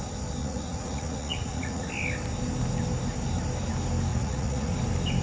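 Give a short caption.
Insects trilling steadily at a high pitch.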